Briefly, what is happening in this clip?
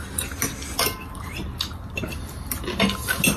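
A metal spoon clinking and scraping against a plate in scattered sharp clicks.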